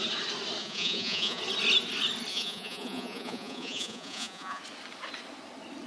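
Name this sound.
bird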